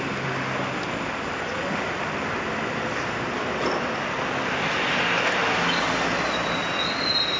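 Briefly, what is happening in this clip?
Street traffic.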